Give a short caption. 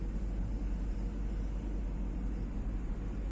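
Steady engine and road noise inside a moving car's cabin.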